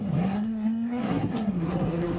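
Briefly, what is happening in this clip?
Toyota Corolla FX-GT rally car's engine at full effort, heard from inside the cockpit, its note rising through the revs and dropping sharply at each gear change and braking as the car slows for a corner and accelerates out again. Under it a hiss of tyres on the loose snowy gravel, with sharp clicks of gravel striking the car.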